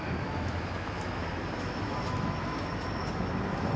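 EMD GP40-2 diesel-electric locomotive, its turbocharged 16-cylinder two-stroke engine running with a steady low rumble as it creeps along at slow speed. A thin high whine holds throughout, rising slightly, with scattered light ticks from the wheels and cars on the rails.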